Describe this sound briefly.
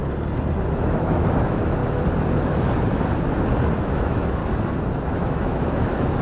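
Wind rushing over the microphone with a motorcycle engine running underneath while riding at speed.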